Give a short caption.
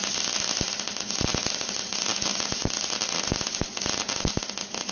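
MIG welding arc crackling steadily, with many sharp pops.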